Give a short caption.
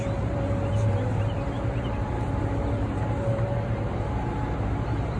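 Honeybees buzzing around an open package and hive, a humming tone that swells and fades as bees fly past, over a steady low rumble.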